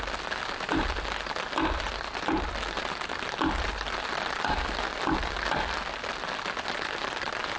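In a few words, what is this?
wood chopping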